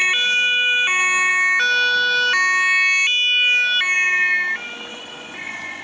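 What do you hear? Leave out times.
German two-tone emergency sirens (Martinshorn) alternating between a high and a low note.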